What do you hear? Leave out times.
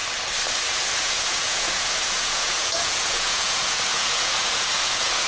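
Semolina puri (golgappa) shells deep-frying in a wok of hot oil, a steady sizzle throughout. A few sharp clicks, the metal slotted spoon knocking the wok as the shells are turned and lifted out.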